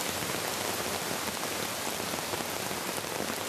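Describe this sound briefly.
Steady rain falling, a dense even patter.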